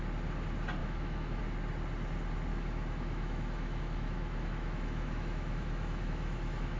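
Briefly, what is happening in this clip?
Diesel engine of a hydraulic excavator running at a steady pitch, a continuous drone without change in speed.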